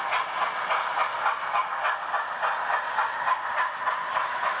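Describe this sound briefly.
Several electric model trains running together on a layout: a steady whirr with rapid clicking of wheels on the track.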